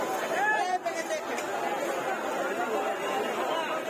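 Many voices talking over one another at once: the steady chatter of a dense market crowd.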